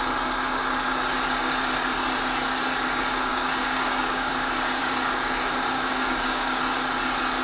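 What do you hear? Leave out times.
Bench grinder motor running with a steady hum, while a steel plane iron is ground against the wheel to regrind its bevel, giving a hissing grind.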